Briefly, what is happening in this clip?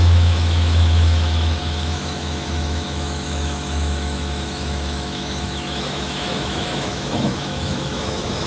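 Karcher K4 pressure washer running, its motor and pump giving a steady hum under the hiss of the water jet spraying onto a car.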